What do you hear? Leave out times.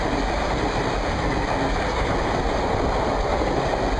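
WAP-4 electric locomotive's horn sounds two long blasts.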